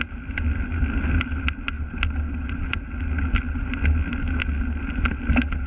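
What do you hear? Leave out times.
Wind rumbling on a cyclist's action camera while riding a cyclocross bike, with the bike rattling and clicking over bumpy grass and path.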